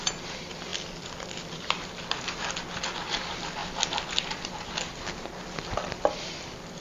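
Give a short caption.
Roast turkey's crisp skin and meat crackling and tearing as a breast is pulled off the carcass by hand.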